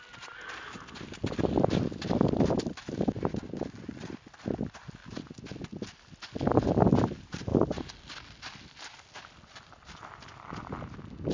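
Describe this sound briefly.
Hoofbeats of a buckskin American Quarter Horse gelding trotting and loping under a rider on packed dirt and gravel, a quick run of strikes with two louder stretches of heavier low thudding. The horse has a stifle problem in its right hind leg and is being ridden to loosen it up.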